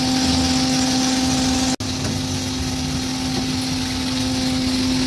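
Small gas-fired drum coffee roaster running mid-roast, while the beans are drying and beginning to yellow. Its motor gives a steady hum at one fixed pitch over the rush of the burner and the chaff blower. The sound cuts out for an instant about two seconds in.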